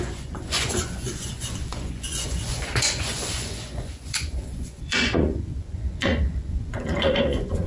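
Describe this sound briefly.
Small metal clicks, scraping and rubbing as a headlight tension spring is hooked into the headlight bucket and trim ring of a 1977 Chevy Camaro.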